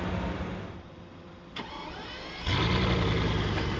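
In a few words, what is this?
car engine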